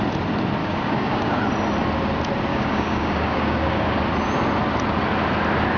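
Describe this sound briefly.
Diesel transit buses running and moving slowly through a bus terminal, their engines a steady low hum with pitch rising as they pull away.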